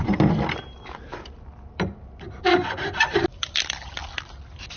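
Irregular rubbing and scraping from hand work on the refrigerator's front, coming in uneven strokes, loudest in the first second.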